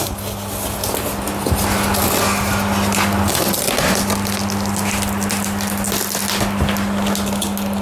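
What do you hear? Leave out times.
Box cutter slitting and scraping through packing tape on a polystyrene foam shipping box, with irregular scrapes, creaks and clicks as the tape and foam are cut. A steady low hum runs underneath.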